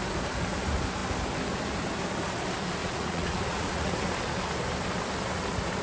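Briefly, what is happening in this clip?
Pond spray fountain running, its falling water giving a steady splashing hiss.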